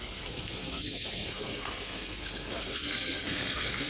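Olive-oiled haddock steaks sizzling on a smoking-hot dry grill pan: a steady hiss that swells about a second in and again about three seconds in.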